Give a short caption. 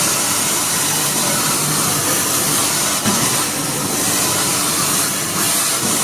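Kärcher industrial wet-and-dry vacuum cleaner running steadily, its hose nozzle sucking up cooling oil and metal swarf together. A steady rushing noise.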